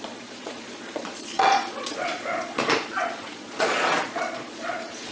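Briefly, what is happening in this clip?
Dishes and metal utensils clattering in a kitchen.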